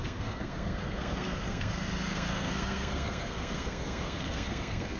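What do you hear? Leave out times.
An auto rickshaw's engine running as it drives through traffic, heard from inside its open-sided passenger cabin along with road and wind noise. The low engine drone swells and eases several times.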